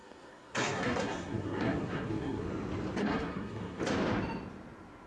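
Tokyu 8500 series train's sliding passenger doors closing: a sudden rush of noise and clatter, then two heavy thumps about three and four seconds in.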